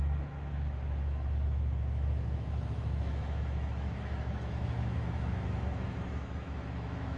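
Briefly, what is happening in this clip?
A low, steady motor rumble with a droning hum that shifts a little in pitch, over a faint background of city noise.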